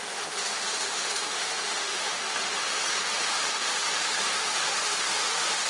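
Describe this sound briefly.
Kubota ARN460 combine harvester running steadily as it cuts rice.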